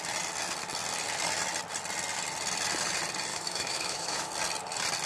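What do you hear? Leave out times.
Wood lathe turning a sono (Indonesian rosewood) blank while a hand-held gouge cuts along it: a continuous rough scraping hiss of the tool on the spinning wood, broken by short dips where the tool lifts off.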